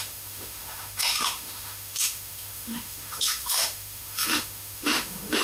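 A person chewing and biting a mouthful of raw vegetables with rice noodles. It comes as a string of short, crisp crunches, about a dozen in six seconds, irregularly spaced.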